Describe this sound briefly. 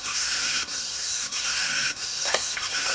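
The wave paddle of a small laboratory wave tank whirring as it drives a run of five waves.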